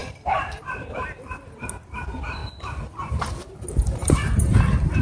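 Dogs playing rough, giving many short barks and yips in a row, with a low rumbling noise growing louder near the end.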